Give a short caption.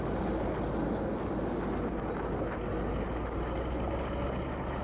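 EMD GR-12 diesel-electric locomotive running along the line: the steady drone of its twelve-cylinder EMD 567 engine over the noise of wheels on rail.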